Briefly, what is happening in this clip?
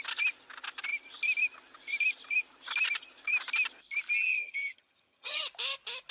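Eurasian teal calling.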